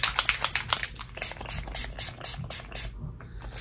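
Distress Oxide spray bottle's finger pump being worked repeatedly, a rapid run of short spritzing clicks that thins out and stops about three seconds in.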